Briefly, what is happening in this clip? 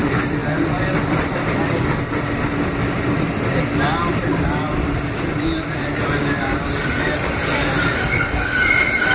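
Kawasaki R188 subway car running along the track, heard from inside the car: a steady rumble and rattle of wheels on rail with some clicking of rail joints.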